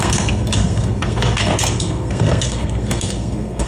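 Irregular light clicks and taps of a Moluccan cockatoo's claws on a hardwood floor as it walks.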